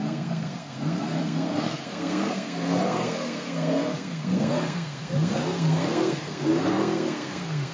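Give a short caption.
Supercharged off-road 4x4 engines revving hard, the pitch rising and falling over and over.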